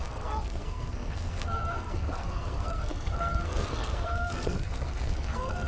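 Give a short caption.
Geese honking repeatedly, a string of short calls one after another.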